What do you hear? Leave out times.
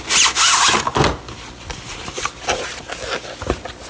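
A playmat being pulled out of its box and handled.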